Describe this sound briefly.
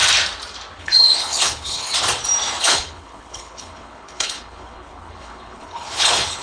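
Wooden handloom clattering in bursts of sharp knocks from the beater and shuttles as a korvai-border sari is woven, with a few short high squeaks.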